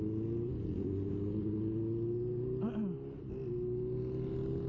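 Benelli TNT600's inline-four engine under way, its pitch climbing steadily as the bike accelerates. There is a brief dip in level and pitch for a gear change about three seconds in, then it climbs again.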